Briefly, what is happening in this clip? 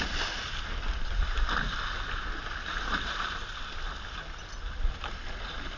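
Water rushing and splashing along the hulls of a Hobie 16 catamaran under sail, with wind buffeting the microphone as a low rumble.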